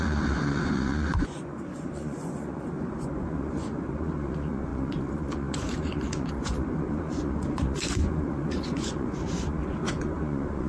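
A steady background rumble cuts off with a sharp click about a second in. Then come soft rustles and small clicks of plastic food packaging being handled and opened, with a short cluster of louder clicks later on.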